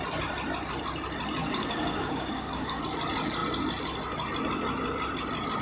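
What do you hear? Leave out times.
Mobile crane engine running steadily while it holds the steel gantry beam, under indistinct voices of workers. One sharp knock late on.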